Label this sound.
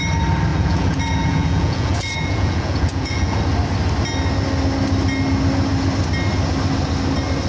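train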